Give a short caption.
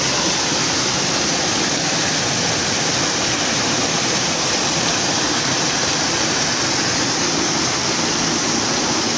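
Steady rushing of a shallow rocky river spilling over small waterfalls and rapids.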